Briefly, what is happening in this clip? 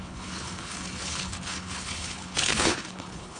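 Plastic packaging bag crinkling as it is handled and pulled off a boxed roof rail.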